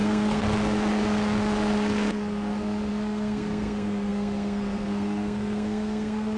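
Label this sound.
motorcycle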